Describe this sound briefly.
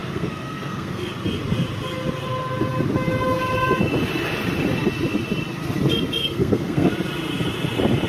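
Motor scooter running on a road with a continuous engine and wind rumble, while vehicle horns toot many times, in short and longer blasts.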